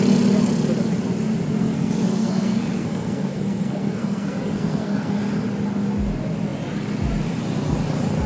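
Steady road-traffic noise with a vehicle engine humming, and a few low thumps in the second half.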